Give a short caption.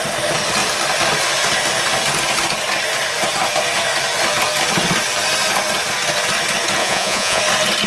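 Electric hand mixer running steadily, its twin beaters churning cake batter as eggs are beaten into the creamed butter and sugar.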